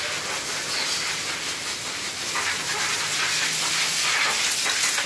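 A steady hiss, loudest in the high frequencies, that cuts off suddenly near the end.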